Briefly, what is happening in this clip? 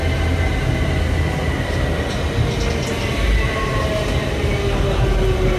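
Electric train heard from inside the carriage: a steady low rumble of wheels on the track, with a motor whine that falls slowly in pitch as the train slows into a station.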